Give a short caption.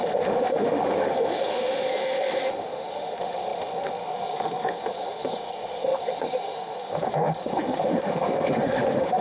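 Scuba diver breathing through a regulator, heard underwater.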